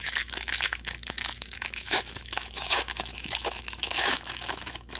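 A shiny foil wrapper of an Upper Deck Parkhurst hockey card pack being torn open and crinkled by hand: dense crackling and crinkling with sharp little clicks, louder for a moment about four seconds in.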